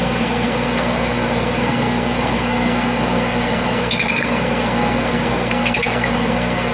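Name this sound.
hedgehog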